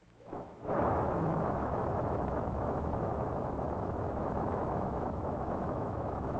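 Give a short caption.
Ignition of a Saturn I rocket's eight booster engines.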